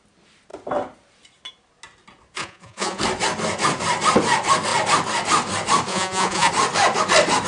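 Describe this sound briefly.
Hacksaw cutting through the steel can of an oil filter clamped in a vise, in quick, steady back-and-forth strokes.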